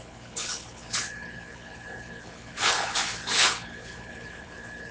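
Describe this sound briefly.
MIG welder's arc.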